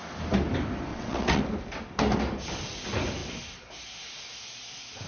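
Train car's sliding passenger door closing: a few knocks, the loudest a sudden thud about two seconds in as the door shuts, then about a second of hissing air.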